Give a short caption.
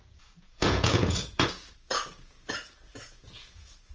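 A clear jar dropped onto a wooden floor.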